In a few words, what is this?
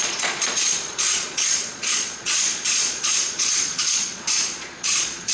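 ratchet wrench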